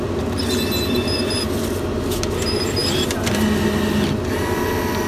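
Banknote acceptor of a roulette gaming terminal drawing in a £20 note, its motor whirring in two spells, about half a second in and again around three seconds in, over the terminal's steady low hum.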